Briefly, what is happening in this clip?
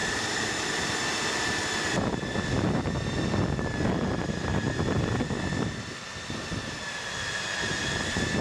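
Vermeer compost turner running as it works through a compost windrow.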